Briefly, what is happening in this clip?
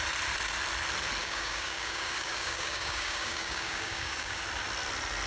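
Pole hedge trimmer running steadily as its cutter bar works over a shrub.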